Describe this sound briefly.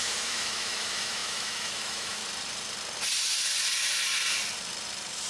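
A passenger train running through at speed on snow-covered tracks.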